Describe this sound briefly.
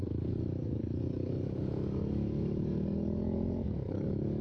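A sport quad's engine running under hard acceleration. The revs climb steadily and drop back sharply a few times as the rider shifts up through the gears.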